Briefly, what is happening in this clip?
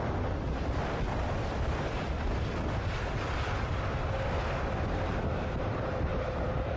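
Boeing 787 Dreamliner's engines in reverse thrust on the landing rollout: a loud, steady roar.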